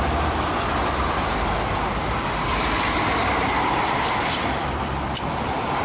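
Steady road-traffic noise with several short metallic clicks, mostly in the second half, from a cross wheel wrench working the wheel nuts of a van.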